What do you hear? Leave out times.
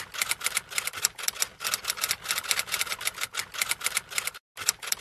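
Fast, dense clicking, like typewriter keys, that goes on for long stretches.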